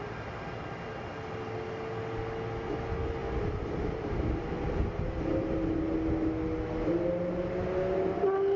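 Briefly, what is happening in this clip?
Kintetsu 1233 series electric train heard on board, with its Hitachi GTO-thyristor VVVF inverter: a few short chimes and clunks while it stands.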